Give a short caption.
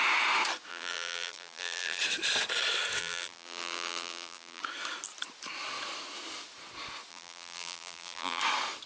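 A dog sniffing and snorting in short, irregular bursts.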